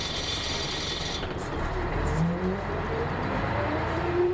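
Scania L113 bus's 11-litre six-cylinder diesel and driveline heard from inside the saloon, a steady low drone, then a whine rising in pitch from about two seconds in as the bus picks up speed. A high steady hiss cuts off about one and a half seconds in.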